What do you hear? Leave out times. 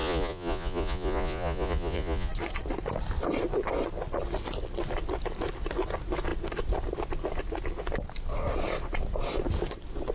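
Close-miked eating sounds: chewing and biting with wet mouth clicks, and a spoon scraping a bowl.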